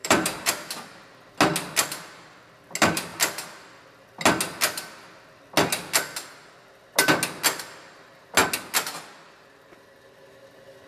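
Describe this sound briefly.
1965 Bliss 22-ton OBI punch press.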